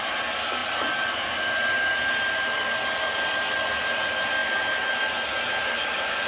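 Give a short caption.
Hair dryer blowing steadily, a constant rushing noise with a thin high whistling tone in it, drying a freshly bathed dog's coat.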